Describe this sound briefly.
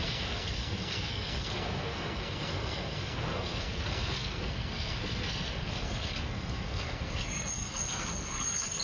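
A long freight train of open-top gondola wagons rolling past close by, with a steady heavy rumble and clatter of wheels on rail.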